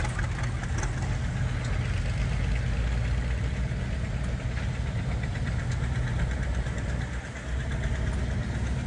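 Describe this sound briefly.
Engines of antique farm tractors running as they drive slowly past one after another.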